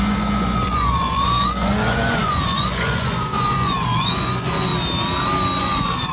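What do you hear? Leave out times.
Electric motor and propeller of a Shockflyer Edge profile-foam RC aerobatic plane in flight, a whine that rises and falls in pitch as the throttle changes during manoeuvres.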